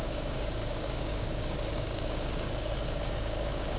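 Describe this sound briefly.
Cessna 182's single piston engine and propeller running at low power while the plane rolls along the runway, heard inside the cockpit as a steady low drone.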